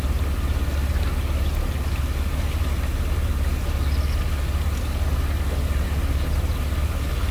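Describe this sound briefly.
Boat engine running with a steady low hum, unchanging throughout.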